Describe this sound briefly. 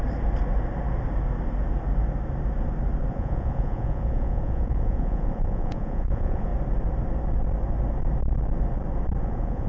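Steady road and engine noise heard inside a car's cabin while driving on a highway, heaviest at the low end.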